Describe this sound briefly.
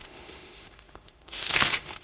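Paper rustling as a stack of papers is handled.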